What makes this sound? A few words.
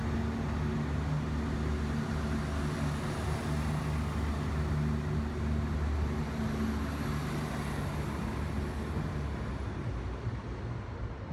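diesel train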